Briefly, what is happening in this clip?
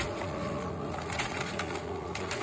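Electric cement mixer running, its drum churning a 4:1 ballast-and-cement concrete mix with a steady motor hum and a constant gritty rattle of stones.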